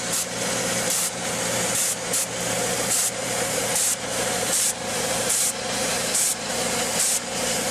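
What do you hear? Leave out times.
Drillcom RD22 rock drill hammering steadily into bedrock, a rapid continuous stream of percussive blows, over the steady drone of the tractor's engine driving it.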